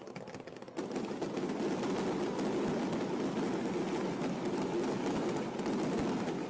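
Fireworks going off in a dense barrage of bangs and crackling, jumping suddenly much louder about half a second in and staying loud.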